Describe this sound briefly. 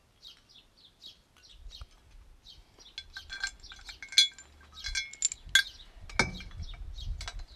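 Steel bolts and square-tube steel jack brackets clinking together as they are handled and fitted to a camper jack.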